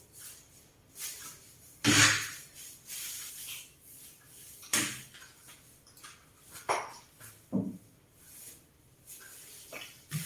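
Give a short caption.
Long-handled broom brushing and swishing against walls and ceiling in repeated short strokes, with several louder knocks.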